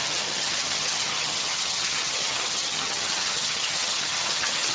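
Heavy thunderstorm rain pouring down in a steady, even downpour.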